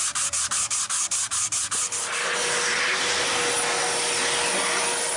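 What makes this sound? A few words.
sanding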